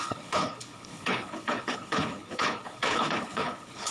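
Screwdriver driving screws into a steel PC case and motherboard: irregular metallic clicks and short scrapes, about two or three a second.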